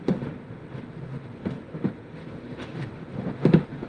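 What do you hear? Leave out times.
Fuel pump module being pressed and worked by hand into its seal in the fuel tank opening: plastic parts rubbing and clicking.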